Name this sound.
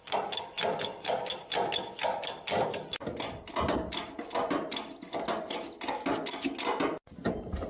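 clicks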